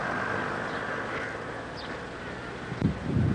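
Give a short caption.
A vehicle engine running steadily close by, mixed with wind rumbling on the microphone.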